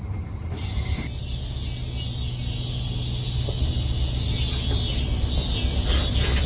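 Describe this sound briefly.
A chorus of insects droning steadily with a high, hissing shrill over a low rumble. It grows gradually louder.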